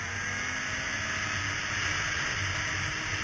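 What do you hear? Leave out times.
Polaris two-stroke snowmobile engine running at trail speed under a hiss of wind and track noise.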